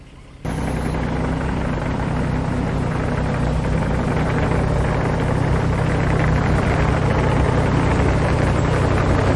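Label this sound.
excavator engine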